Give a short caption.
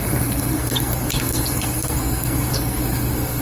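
Battered banana fritters frying in oil in a metal wok, sizzling with scattered small pops and crackles.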